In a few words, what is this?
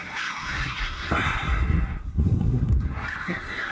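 fishing reel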